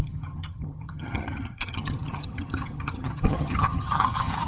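Close-up eating sounds: wet chewing of spicy braised cutlassfish with small mouth clicks, growing louder about three and a half seconds in as a big bite is taken.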